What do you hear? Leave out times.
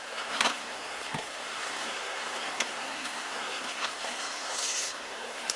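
River current rushing steadily past a small boat.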